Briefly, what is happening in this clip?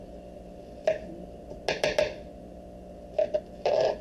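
Kitchen knife slicing through a banana and tapping down on a plastic cutting board.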